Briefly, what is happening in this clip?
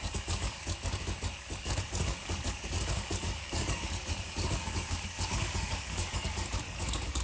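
Backdraft Cobra's 427 cubic-inch stroker V8 crate engine idling, a low rumble that pulses quickly and unevenly.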